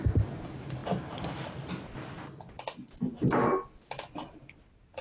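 Computer keyboard and mouse clicks: a handful of short, scattered taps over faint room tone, the loudest a little past halfway.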